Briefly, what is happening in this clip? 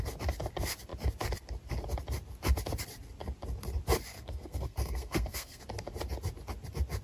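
Pen nib scratching across textured paper, writing Chinese characters by hand: a continuous, irregular run of short scratchy strokes with brief pauses between them.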